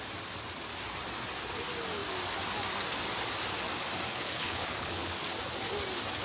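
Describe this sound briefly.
Water from an artificial rock-wall waterfall splashing into a shallow pool, a steady hiss that grows slowly louder as the microphone nears it.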